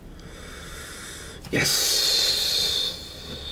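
A man's drawn-out, hissed "Yesss!": a short voiced "ye" and then the "s" held as a loud hiss for about two seconds. It is an exaggerated exclamation of delight at the drink's taste.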